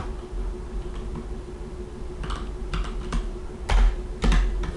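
A few scattered keystrokes on a computer keyboard as code is typed, the loudest about four seconds in, over a faint steady hum.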